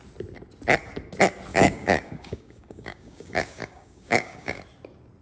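Pink rubber pig dog toy grunting as a Boxer bites and squeezes it: about a dozen short, oink-like grunts in quick, uneven succession, dying out about five seconds in.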